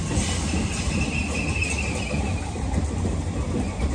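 Merseyrail electric multiple-unit train running past along the platform: a steady rumble of wheels on the rails. A thin high wheel squeal comes in about half a second in and fades after a couple of seconds.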